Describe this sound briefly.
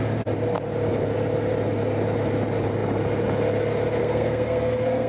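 Honda Crosstourer's V4 engine running steadily at an even road speed, with a steady hum and a constant whine under wind and road noise.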